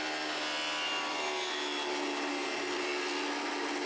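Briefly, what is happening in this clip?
Corded angle grinder with a cutting disc slicing through thin steel checker plate, running steadily at full speed: a loud, even whine over the rasp of the disc in the metal.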